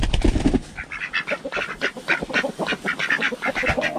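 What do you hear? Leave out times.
A flock of poultry calling in a coop: constant clucking and chatter.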